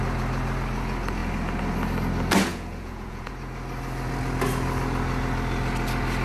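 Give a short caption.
1996 Blue Bird school bus engine idling steadily.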